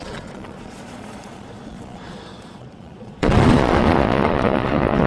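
A single loud explosion close by, about three seconds in, followed by a long rolling rumble that slowly fades. Before it, only a few faint distant pops of gunfire.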